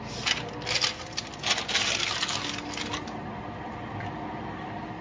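Clicks and clattering from hands handling things at a countertop air fryer: a few sharp clicks about half a second in, then a denser rattle for over a second, over a steady hum.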